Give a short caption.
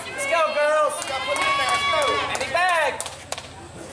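Several voices shouting and chanting cheers, with held and sliding calls.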